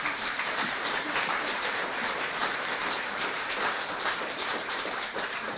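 Audience applauding, steady and then beginning to thin out near the end.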